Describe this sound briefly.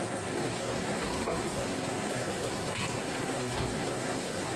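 Fleischkrapfen sizzling steadily in hot frying fat, with a few sharp knocks.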